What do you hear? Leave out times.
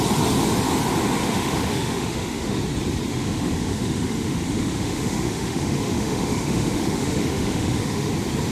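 Sea waves breaking and washing up on a sandy beach.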